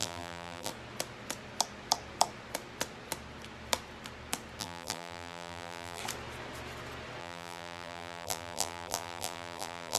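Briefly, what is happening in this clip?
Light, sharp taps on a cinnamon-dusted craft star, tapped to shake off the loose cinnamon.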